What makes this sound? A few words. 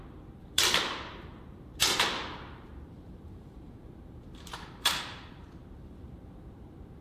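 air pistol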